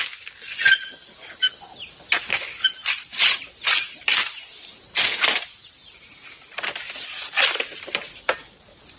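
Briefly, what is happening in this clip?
Bamboo poles and split bamboo strips clacking and rattling against each other as they are handled, in many irregular sharp knocks with short gaps.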